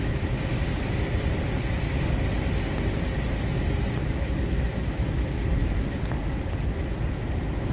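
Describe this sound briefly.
Steady cabin noise of a vehicle driving on a wet motorway: low engine and tyre rumble with tyre hiss, and a faint steady whine.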